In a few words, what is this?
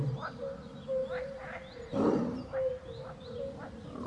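big cat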